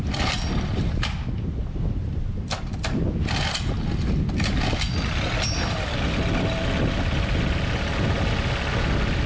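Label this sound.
outboard motor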